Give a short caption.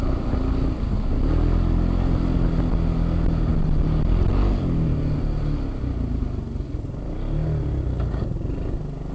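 Honda Big Red ATV engine running and revving as it rides through a muddy, flooded track, with water splashing against the machine.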